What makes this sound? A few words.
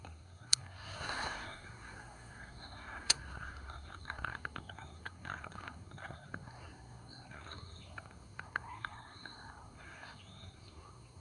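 ambience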